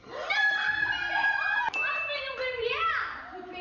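Several children shrieking and squealing excitedly in high-pitched voices, with a single sharp click about two seconds in.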